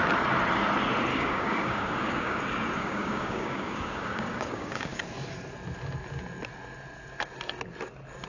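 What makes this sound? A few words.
car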